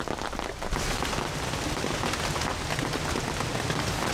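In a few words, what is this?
rain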